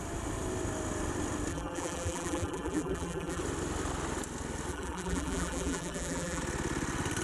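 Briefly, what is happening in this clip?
A go-kart's small engine, driving through a torque converter, pulls hard from a standstill.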